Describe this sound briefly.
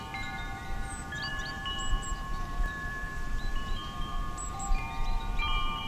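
Wind chimes struck by the wind, ringing in many overlapping, long-held tones that keep changing as new strikes come in, over a low rumble underneath.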